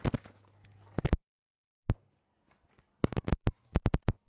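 Sharp taps and clicks of a pen or chalk writing on a board, coming in quick irregular strokes with a short pause about one and a half seconds in.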